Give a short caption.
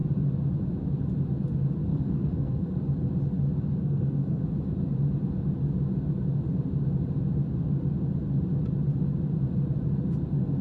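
Steady, loud cabin rumble of an Airbus A380-841 in cruise flight, airflow and engine noise heard inside the cabin at a window seat over the wing.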